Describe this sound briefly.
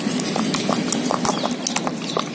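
German Shepherd puppy lapping milk from a plastic bowl.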